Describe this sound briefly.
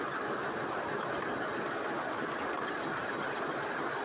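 Carriages of a 15-inch gauge miniature railway train rolling along the track: a steady running noise of wheels on rails, with irregular sharp clicks over the rail joints.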